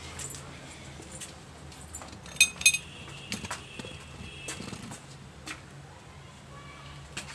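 Metal utensils clinking: two sharp, ringing metallic clinks close together about two and a half seconds in, with a few softer knocks around them.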